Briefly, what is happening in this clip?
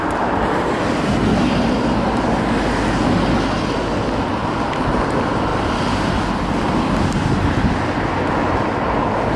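A freight train's loaded coal hopper wagons rolling steadily past beneath a bridge, giving a continuous rumble of wheels on rail with a few sharp clicks.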